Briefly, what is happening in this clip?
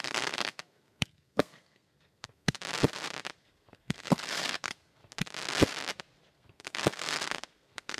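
Fireworks going off in quick succession.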